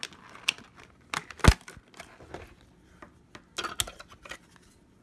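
Sharpie markers and their plastic pack being handled: a run of sharp plastic clicks and rattles, with one louder knock about one and a half seconds in, then quiet for the last second.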